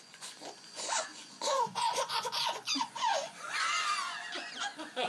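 Baby laughing and squealing with excitement in short bursts starting about half a second in, with one long, high squeal about three and a half seconds in.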